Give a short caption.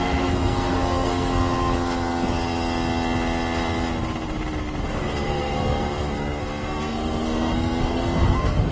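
Suzuki Satria 120 single-cylinder two-stroke engine pulling along on the road. Its pitch sags.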